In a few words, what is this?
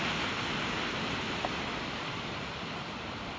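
surf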